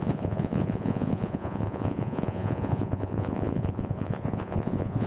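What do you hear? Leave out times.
Aerial fireworks shells bursting in a continuous rapid barrage of booms and crackles, with no pauses between them.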